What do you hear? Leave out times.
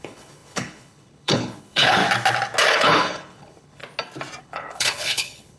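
An electromagnetic sheet-metal brake hums steadily while clamped.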